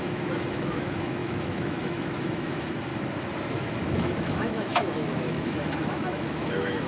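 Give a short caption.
Steady engine and road noise of a moving vehicle, continuous without sharp breaks.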